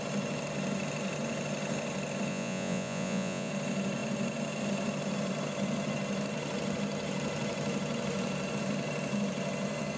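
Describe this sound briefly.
Metal lathe turning a steel shaft with a carbide-insert tool taking a cut: a steady machine hum and a high whine over a constant cutting hiss.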